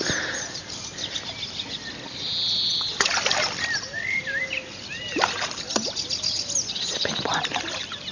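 Small birds chirping, with a few brief splashes as a hooked chub fights at the surface.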